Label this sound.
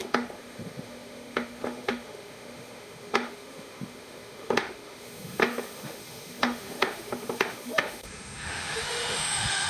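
trim router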